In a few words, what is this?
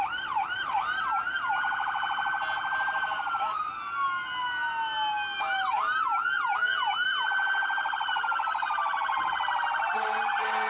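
siren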